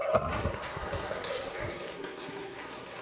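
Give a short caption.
Church hall going quiet right after a drum-backed hymn ends. A faint drawn-out voice slowly falls in pitch.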